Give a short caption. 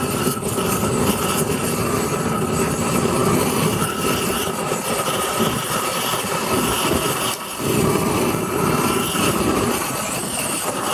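Fire burning: a faint hiss.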